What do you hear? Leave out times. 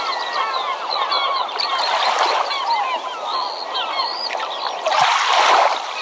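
A dense chorus of many short, squeaky animal calls overlapping one another.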